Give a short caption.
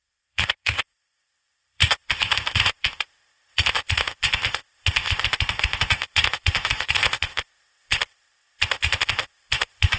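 Typing on a computer keyboard: quick runs of key clicks in bursts, broken by short pauses.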